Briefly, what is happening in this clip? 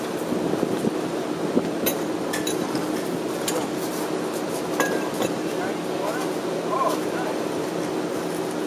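Indistinct voices over a steady low hum, with occasional short light clinks and clicks.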